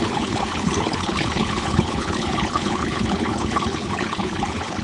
göhren, strandpromenade: wasserbecken - the city, the country & me: water basin, trick fountains
drain of a water basin
the city, the country & me: october 2, 2010
Göhren, Germany, 2 October, 15:31